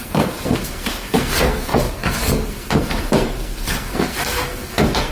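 Bread dough being handled by hand on a kitchen bench: irregular soft thumps and knocks, two or three a second.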